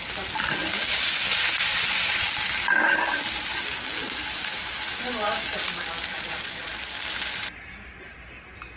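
Diced onions sizzling in a nonstick frying pan, with one sharp knock about two and a half seconds in. The sizzle cuts off suddenly near the end.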